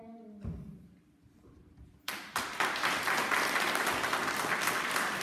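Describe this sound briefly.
An audience of schoolchildren applauding, with many hands clapping at once.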